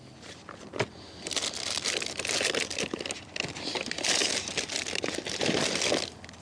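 Plastic packaging crinkling and rustling as hands rummage through the contents of an insulated cool bag, with a sharp click about a second in and dense crackling for most of the rest.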